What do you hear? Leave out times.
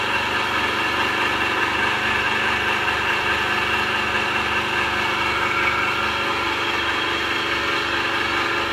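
S150 Plus steel feed pellet mill, driven by an electric motor, running steadily under load as feed mash is poured into its hopper and pressed out as pellets, with a steady low pulsing throughout.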